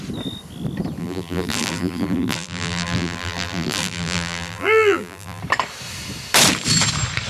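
120 mm towed mortars of two platoons firing in turn: a string of sharp blasts, the loudest about six seconds in, over a continuous low rumble of distant rounds and echo. A short whistle rises and falls about four and a half seconds in.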